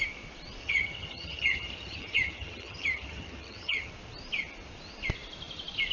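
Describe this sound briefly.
Lesser spotted eagle chick begging.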